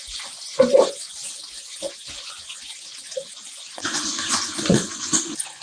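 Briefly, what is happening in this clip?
Diced bacon sizzling in a nonstick frying pan while a wooden spatula stirs it, with short clacks and scrapes of the spatula against the pan.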